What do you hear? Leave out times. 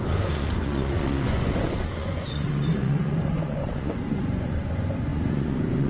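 Honda Zoomer-X scooter engine running under way, its pitch rising and falling several times as it speeds up and eases off, over steady road and traffic noise.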